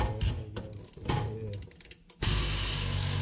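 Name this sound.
air tool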